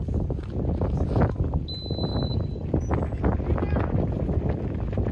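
A referee's whistle blown once, a short steady blast about one and a half seconds in, signalling the kickoff. Around it, wind buffets the microphone and voices call out across the field.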